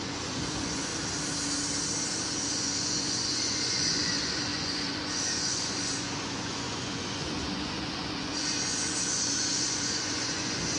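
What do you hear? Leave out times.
Steady construction-machinery noise.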